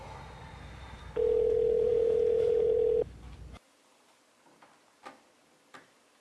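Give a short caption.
Telephone tones heard through a phone held to the ear.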